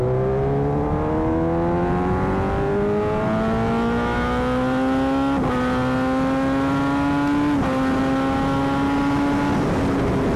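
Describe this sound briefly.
Kawasaki Ninja ZX-10R inline-four through an SC Project S1 exhaust, accelerating through the gears.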